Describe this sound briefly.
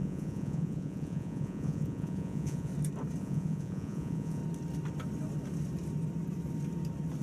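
Steady low rumble inside an Airbus A320's cabin as it taxis on idling jet engines.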